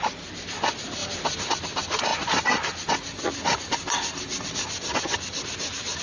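Cotton wad rubbing liquid carnauba wax over a Yamaha XV250 Virago's chrome cylinder cover in short, irregular polishing strokes, with a sharper click about four seconds in.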